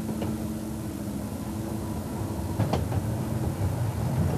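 A vehicle running with a low, steady rumble. A sharp click comes about three seconds in, and a steady hum under it fades out after about two seconds.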